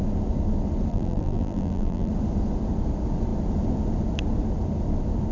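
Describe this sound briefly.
Inside a car while driving: a steady low rumble of engine and road noise.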